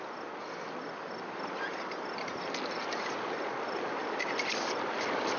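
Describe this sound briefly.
River current rushing around a wading angler, a steady wash of water noise.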